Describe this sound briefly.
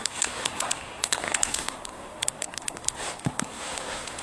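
Small campfire of split wood and feather sticks crackling and popping in sharp, irregular bunches as it slowly catches; the wood is fairly moist, which can be heard in the fire.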